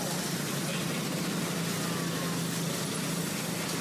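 A steady low motor hum over outdoor background noise.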